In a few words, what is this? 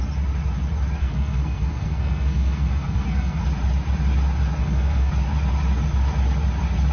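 tank engine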